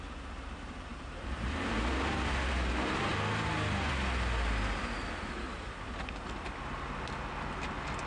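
2013 Ford F-150's 3.5 EcoBoost twin-turbo V6, heard from inside the cab, idling in Park and revved once. It rises about one and a half seconds in, holds near 2,700 rpm for about three seconds, then drops back to a steady idle. A few light clicks come near the end.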